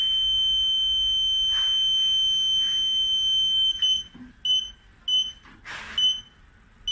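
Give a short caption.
Car parking sensor buzzer sounding one high tone.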